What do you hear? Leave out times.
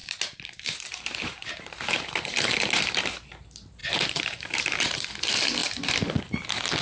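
Plastic wrapping crinkling and rustling in irregular spurts as hands unwrap a riflescope.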